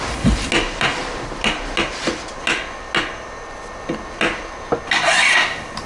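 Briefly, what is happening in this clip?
Mallet taps on a wooden door frame, seating its freshly glued stiles and rails.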